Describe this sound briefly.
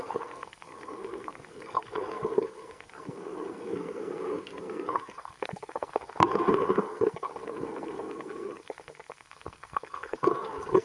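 Muffled underwater water noise: gurgling and sloshing around a camera held below the surface, swelling and fading unevenly, with occasional sharp knocks.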